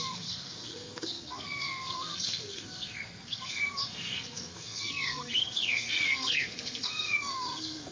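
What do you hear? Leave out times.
Birds calling: many small birds chirping in quick, high notes.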